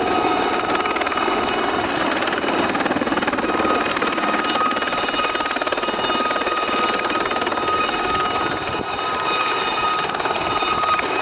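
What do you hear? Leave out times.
Aérospatiale Gazelle helicopter hovering and manoeuvring low. Its Astazou turboshaft and rotors make a steady loud din, with several high whining tones held over it.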